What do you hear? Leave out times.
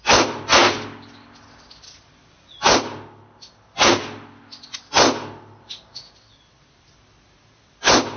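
Pistol fired at a 10-metre target from a Sarsılmaz handgun.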